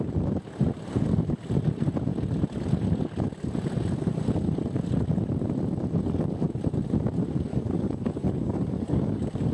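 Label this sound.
diesel locomotive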